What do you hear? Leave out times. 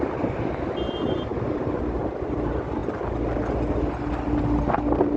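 Steady rumble and rush of a vehicle travelling along a road, with wind buffeting the microphone.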